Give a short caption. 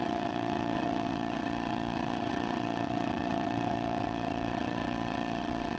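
Portable air compressor running steadily to fill its tank, a loud, even machine drone that holds one pitch throughout.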